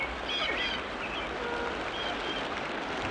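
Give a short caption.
Small birds chirping and twittering over a steady outdoor hiss and a low rumble of wind.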